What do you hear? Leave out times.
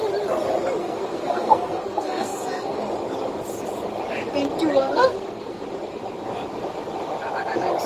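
Cabin noise of a Kawasaki Heavy Industries C151 MRT train running between stations: a steady rumble from the wheels and running gear, with voices breaking in now and then.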